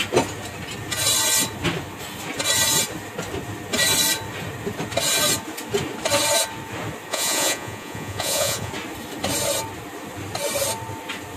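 The point of a pair of dividers scratching circles into the floor of an iron kadai: repeated rasping scrapes of metal on metal, about one a second, each lasting under a second.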